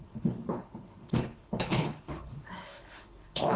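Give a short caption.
Kitchen handling noises.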